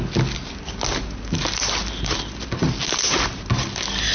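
Purple slime with small pink beads mixed in, squeezed and stretched by hand. It makes a string of sharp, short crackling pops, about six in all, spaced unevenly.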